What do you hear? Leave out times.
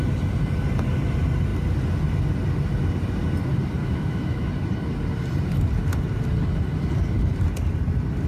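Jet airliner cabin noise during landing.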